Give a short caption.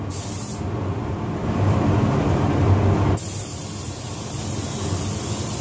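Gravity-feed automotive spray gun hissing as it lays waterborne red basecoat onto a truck panel, the trigger released briefly a few times, over a steady low hum.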